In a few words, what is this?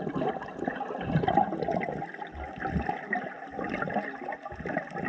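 scuba bubbles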